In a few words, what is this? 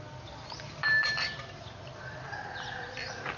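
dishes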